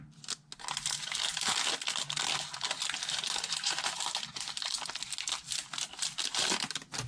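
A single tap, then a foil Pokémon TCG booster pack wrapper crinkling and tearing for several seconds as it is opened by hand.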